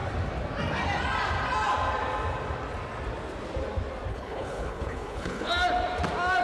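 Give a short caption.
Taekwondo sparring: the fighters' short sharp shouts (kihap) with their attacks.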